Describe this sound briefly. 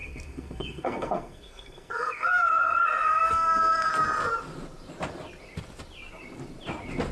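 Outdoor ambience of small birds chirping again and again.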